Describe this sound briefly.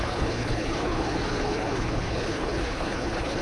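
Steady hiss and low rumble of a large indoor pool hall's ambience, with no distinct events standing out.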